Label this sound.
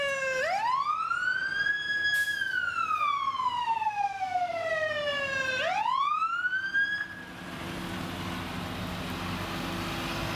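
siren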